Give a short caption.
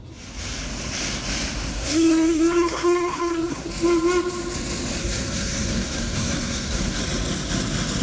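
Steam locomotive whistle blowing over a loud hiss of escaping steam.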